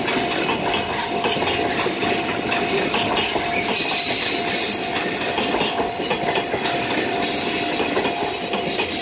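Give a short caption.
Container freight train passing close at speed: a steady rumble of steel wheels on the rails, with clicking of the wheels over rail joints and a thin steady ringing tone throughout.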